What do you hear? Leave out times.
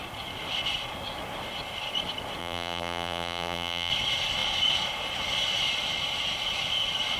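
Wind rushing over the camera's microphone in tandem paraglider flight, with scattered small clicks and scrapes.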